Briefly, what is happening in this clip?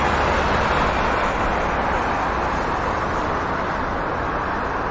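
City street traffic: a steady wash of car and bus engines and tyre noise, with the low hum of idling or passing heavy vehicles coming and going.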